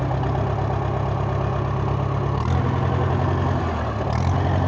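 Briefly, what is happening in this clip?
Small tractor's engine running steadily as it is driven.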